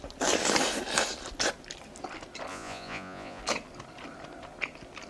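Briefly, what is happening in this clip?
Close-miked eating: biting and chewing green onion kimchi and dumplings, in irregular crunchy bursts with short pauses between.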